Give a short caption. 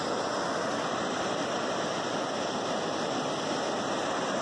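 Mountain stream water rushing and splashing steadily over a small weir.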